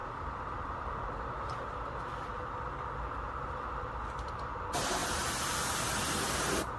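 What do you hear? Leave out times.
Compressed-air spray gun laying clear coating onto a headlight lens at about 57 psi.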